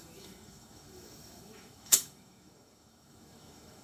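A single sharp tap on a glass tabletop about one and a half seconds in, as tarot cards are handled, over faint room sound.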